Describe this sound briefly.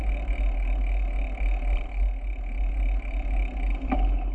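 Steady wind buffeting and road rumble on the microphone of a camera riding on a moving bicycle, with a few sharp knocks from bumps in the road.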